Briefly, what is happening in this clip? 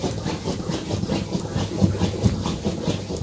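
A Rottweiler–Presa Canario cross's claws scratching and pawing at a fabric-covered cushion dog bed.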